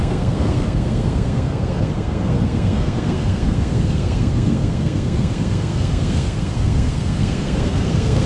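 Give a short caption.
Heavy ocean surf breaking on a rocky shore, a continuous low rush with wind buffeting the microphone.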